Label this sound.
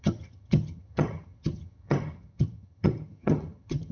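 mortar and pestle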